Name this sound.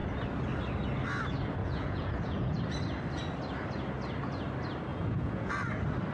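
crow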